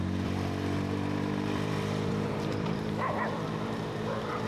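Vehicle engine running steadily, with no revving.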